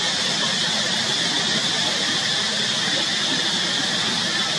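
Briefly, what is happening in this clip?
Steady outdoor background noise: an even high-pitched hiss or drone with a low rumble beneath, unchanging throughout, with no distinct calls or knocks.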